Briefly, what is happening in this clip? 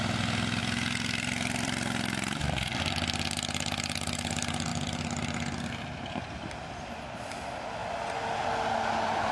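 Suzuki Boulevard C90's V-twin engine running steadily at cruising speed as the motorcycle rides along the road.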